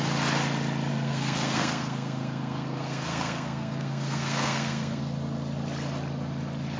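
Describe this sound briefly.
Jet boat's inboard engine running at speed.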